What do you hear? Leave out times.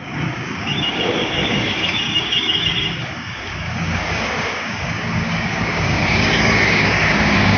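Road traffic, with motorcycles and other motor vehicles passing.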